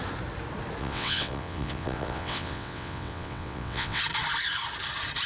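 Spinning reel's drag buzzing as a hooked black drum pulls line off, once briefly about half a second in and then for about two seconds near the end, over a steady low rumble.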